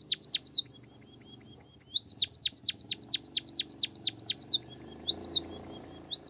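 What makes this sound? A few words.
munia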